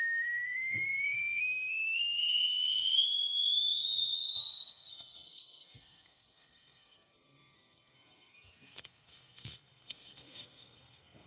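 A pure sine tone from a tablet frequency-generator app, sweeping smoothly and steadily upward in pitch from a high whistle to a very high, thin tone, as a hearing-test sweep toward the upper limit of hearing. A couple of faint clicks about nine seconds in.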